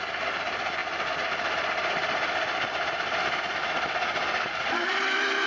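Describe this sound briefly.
Union Pacific 844, a 4-8-4 steam locomotive, running past at speed with its steam whistle blowing.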